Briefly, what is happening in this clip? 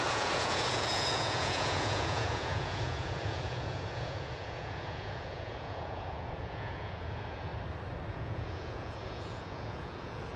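Boeing 747-400's four Rolls-Royce RB211 turbofans at take-off power as the jet rolls down the runway, passes and climbs away.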